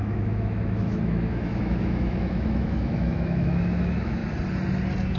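An engine running steadily, a low even hum, with a few faint clicks near the end.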